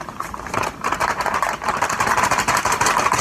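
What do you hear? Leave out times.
Cornstarch being chewed, with soft crunches.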